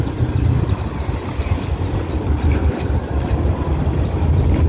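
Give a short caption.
Road traffic.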